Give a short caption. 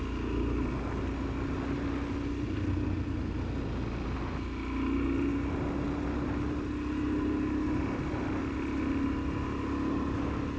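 Suzuki DR-Z400SM's single-cylinder four-stroke engine running while riding, its pitch shifting up and down, over wind rush and tyres on a gravel road.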